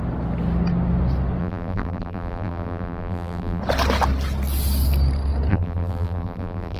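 Steady low motor-like hum, with a short burst of knocking and splashing about four seconds in as the landing net is worked in the water beside the kayak.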